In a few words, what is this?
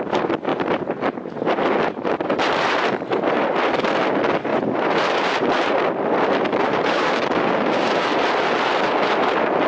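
wind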